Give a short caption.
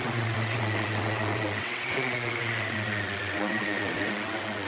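Electric random orbital sander running steadily on carved ash drawer frames, its whine wavering slightly in pitch as it is pressed and moved over the wood.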